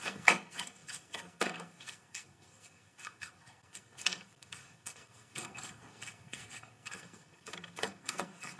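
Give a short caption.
Scattered small clicks, taps and rattles from hands handling the wires and plastic connector of a CRT television's deflection yoke.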